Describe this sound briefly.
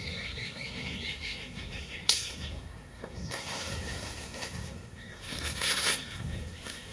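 Dry sticks and brushwood being handled and broken for a wood fire.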